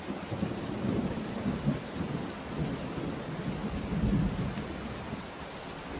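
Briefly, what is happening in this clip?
Heavy rain falling steadily, with two long rumbles of thunder.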